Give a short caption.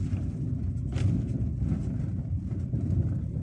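Car engine and tyre noise heard from inside the cabin while driving slowly up a rough dirt track, a steady low rumble scattered with knocks and rattles from the bumps.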